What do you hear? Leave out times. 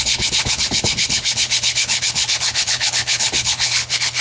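60-grit sandpaper rubbed by hand over the rusty steel shank of a trailer-hitch ball mount, in quick back-and-forth scraping strokes that take off the rust.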